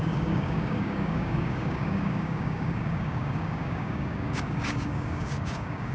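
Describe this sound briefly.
A Blue Bay Shepherd gnawing and licking a chunk of frozen venison.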